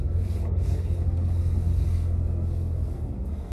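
Steady low rumble of engine and road noise inside a Honda car's cabin while it is being driven.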